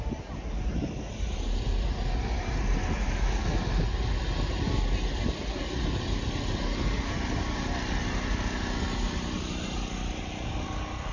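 Steady rumble of a motor vehicle's engine running, with a rushing hiss that swells through the middle.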